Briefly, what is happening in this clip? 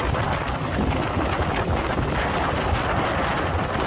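A fast boat under way: steady wind buffeting the microphone and the wake rushing along the hull, over a low engine drone.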